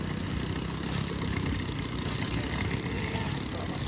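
Long-tail boat engine running steadily, its propeller churning the water at the stern.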